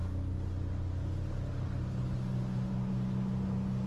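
Boat's outboard motor running under throttle at speed: a steady low drone whose note steps higher about one and a half seconds in, over the rush of the wake.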